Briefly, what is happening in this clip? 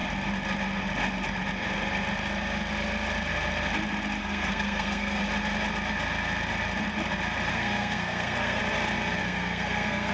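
Pro stock dirt-track race car's engine heard from an onboard camera, running loud at racing speed. Its revs rise and fall repeatedly.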